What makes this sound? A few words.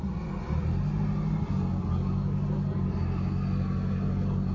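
car engine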